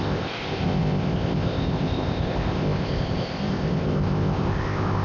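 Steady ambient noise of a large indoor mall hall, with a constant low rumble under a broad hiss and no distinct events.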